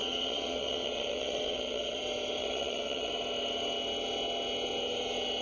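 7x16 Micro-Lux variable-speed mini lathe running steadily while its CNC slide tool cuts barbs into a 12L14 steel tube fitting. It makes a steady machine whine with several tones held throughout.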